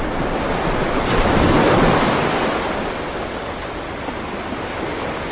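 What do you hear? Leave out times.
Small waves breaking and washing up a sandy beach.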